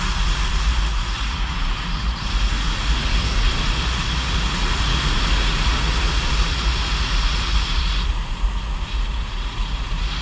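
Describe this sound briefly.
A motor vehicle's engine running steadily under load while climbing a mountain road, mixed with steady wind rushing over the camera's microphone.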